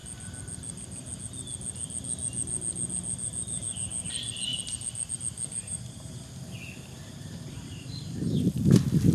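An insect calling: a high, even pulsed trill of about eight pulses a second that stops about six seconds in, with a few faint bird chirps. Near the end comes a low rustle with a sharp click.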